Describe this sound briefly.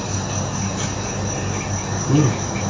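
A steady, high-pitched insect trill over a low steady hum. Occasional faint clicks and taps come from eating by hand from a metal plate.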